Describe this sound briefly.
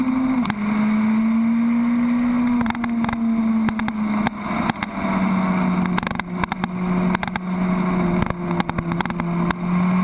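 Suzuki Hayabusa's inline-four engine running hard at steady high revs on track, heard close from the bike's tail, with rushing wind noise. The engine note climbs slowly, holds.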